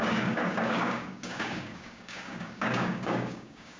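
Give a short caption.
Hard plastic parts of a square plastic promotional stand knocking and rattling as its plastic top tray is set onto the frame and pressed into place. There are several sharp clattering knocks.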